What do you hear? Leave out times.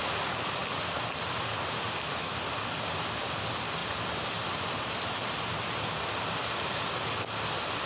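Heavy rain falling steadily on a wet stone-tiled terrace: a dense, even hiss of drops splashing on the paving, unchanging throughout.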